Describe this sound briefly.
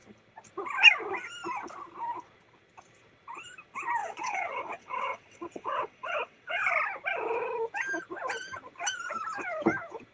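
A litter of young Boston Terrier puppies crying, with many short high cries that rise and fall and overlap almost without a break.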